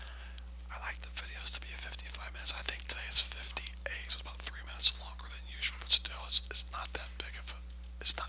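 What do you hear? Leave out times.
A person's voice, faint and whispery, coming in short broken stretches throughout, over a steady low electrical hum.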